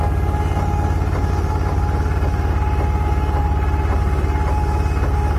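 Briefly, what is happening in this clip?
Engine-driven stucco spraying equipment running steadily, with a constant whine held over a low engine drone as plaster is pumped to the spray gun.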